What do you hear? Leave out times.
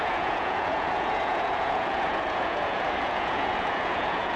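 Baseball stadium crowd cheering and applauding a home run, a dense steady roar that runs on without a break.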